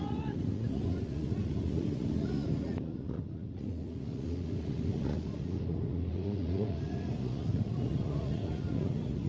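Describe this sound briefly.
Sport motorcycle engines running and revving as riders hold wheelies, with a crowd talking over them.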